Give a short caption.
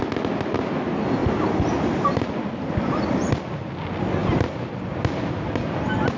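Fireworks display.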